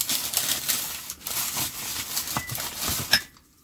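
Rummaging through a box of stored belongings: steady rustling and clatter of handled items, with a few sharp knocks near the end before it stops.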